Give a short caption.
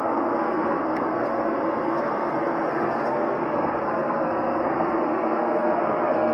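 Steady cabin noise inside a Boeing 737-900: the even rush of its CFM56-7B jet engines and airflow, with a steady hum.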